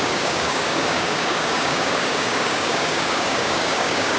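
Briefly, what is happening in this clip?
Steady, even rushing of flowing creek water.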